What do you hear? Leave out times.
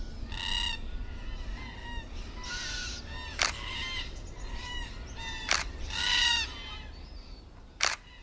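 Birds calling.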